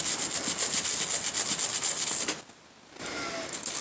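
A stiff gun-cleaning brush scrubbing back and forth in quick strokes, several a second, over the ejector notches of an AK-47 bolt to loosen built-up grit and grime. The scrubbing stops briefly over halfway through, then resumes more softly.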